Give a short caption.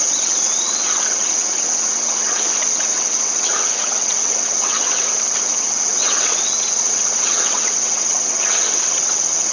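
A steady high insect chorus runs throughout, over water sloshing and splashing as a person moves through flood water.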